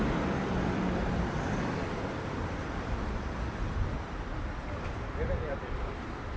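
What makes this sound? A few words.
car horn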